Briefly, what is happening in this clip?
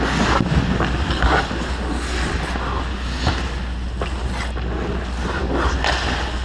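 Ice skates scraping and carving on a rink surface, with hockey sticks clacking and pucks striking sticks, pads and boards in sharp knocks scattered through, over a steady low hum.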